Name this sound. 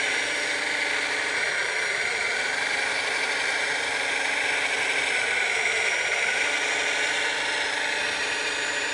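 RC wheel loader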